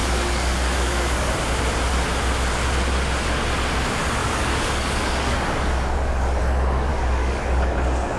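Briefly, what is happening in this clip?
Freeway traffic on rain-flooded lanes: cars and a semi truck passing at speed, their tyres hissing through standing water and throwing spray, over a steady low rumble.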